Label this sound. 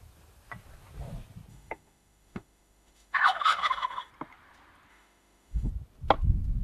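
turkey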